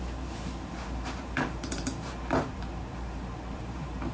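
A handful of light clicks or taps in the middle, the sharpest about two and a half seconds in, over a low steady room hum.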